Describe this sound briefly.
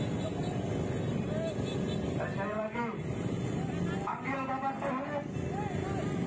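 Many motorcycle engines running together in a dense, slow-moving crowd, a steady rumble.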